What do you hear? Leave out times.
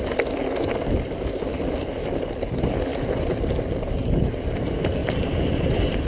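Yeti 575 mountain bike rolling fast down a gravel singletrack: tyres rumbling over the stony surface and the bike rattling, with wind rumble on the microphone.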